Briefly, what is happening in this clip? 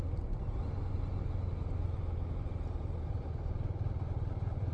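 2018 Husqvarna 401 Svartpilen's single-cylinder engine running steadily while the bike rides along at low speed.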